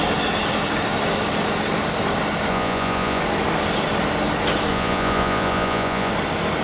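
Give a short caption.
Volvo wheel loader's diesel engine running steadily while loading straw into a feed mixer wagon.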